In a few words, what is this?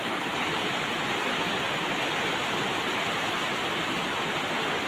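rain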